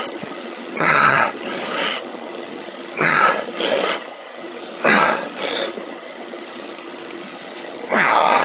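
A man's forceful exhales with each rep of a heavy single-arm cable lat pulldown, four loud breaths out spaced about two seconds apart, each followed by a fainter breath.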